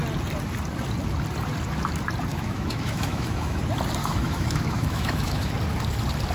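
Steady outdoor ambience of a low rumble with a hiss over it: wind on the microphone and harbour water washing against shoreline rocks.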